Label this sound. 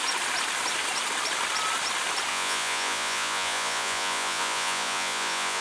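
stream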